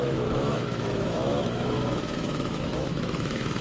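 Two-stroke moped engines running, their revs rising and falling.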